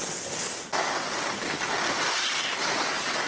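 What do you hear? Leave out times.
Skis scraping and hissing over packed, chopped-up piste snow while skiing downhill, mixed with wind rushing over the microphone.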